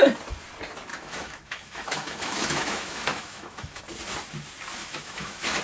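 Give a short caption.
Bubble-wrap plastic crinkling and rustling as a tennis racket is handled and unwrapped, in irregular crackly bursts.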